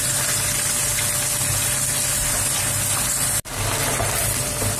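Cubed lamb liver sizzling steadily in hot oil and tail fat over high heat as it is stirred with a wooden spatula, searing the outside. The sound cuts out for a moment about three and a half seconds in, then carries on.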